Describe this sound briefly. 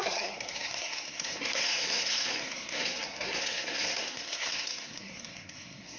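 Metallic foil gift wrap crinkling and rustling as hands tie a ribbon around a wrapped mug.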